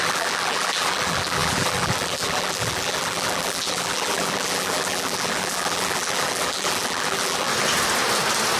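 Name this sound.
rain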